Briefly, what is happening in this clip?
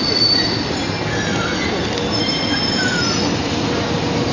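EH500 electric freight locomotive rolling slowly over yard points, its wheels squealing on the curves.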